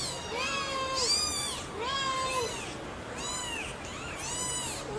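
Kittens mewing over and over: short calls that rise and fall in pitch, some high and thin and some lower, coming about one every second.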